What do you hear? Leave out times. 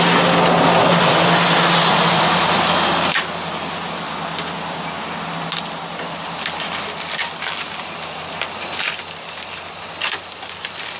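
A few sharp, separate clicks from a headlight aiming adjuster being turned with a screwdriver.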